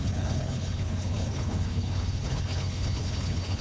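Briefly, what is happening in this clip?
Nathan K5LA multi-chime air horn on a Norfolk Southern GE C40-9 locomotive sounding one long steady blast.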